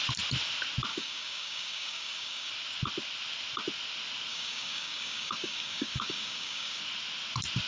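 Scattered soft clicks from a laptop being operated, one every second or so, with a quick cluster of clicks near the end, over a faint steady hiss.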